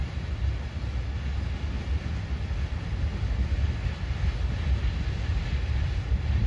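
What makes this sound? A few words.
freight train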